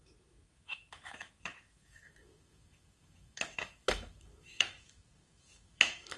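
Scattered faint clicks and light knocks of an AR-15's metal upper and lower receivers being handled and lined up against each other, with a few slightly firmer knocks about three and a half and five and a half seconds in.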